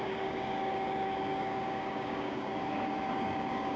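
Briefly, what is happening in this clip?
Steady hum of a powered-up CNC lathe standing idle, with two steady tones.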